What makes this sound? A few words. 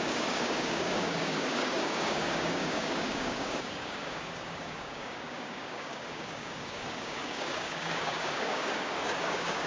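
waves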